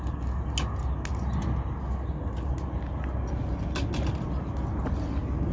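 Wood fire crackling in an open earthen hearth under a frying pan, with scattered sharp pops and clicks over a steady low background; the loudest pops come about half a second in and again around three and a half seconds in.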